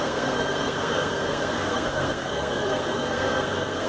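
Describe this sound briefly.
Single-engine light aircraft's engine and propeller running steadily in flight: a constant loud drone with a thin high whine on top, unchanging throughout.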